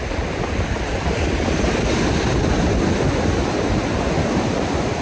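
Shallow sea water washing over wet sand at the water's edge, a steady hiss, with a little wind on the microphone.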